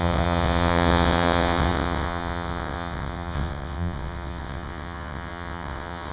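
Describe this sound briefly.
Road traffic.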